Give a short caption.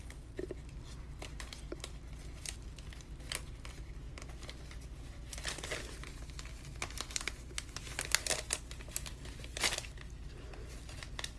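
Soft paper crinkling and rustling, with short scattered crackles, as hands untie a seam-binding ribbon from a paper packet.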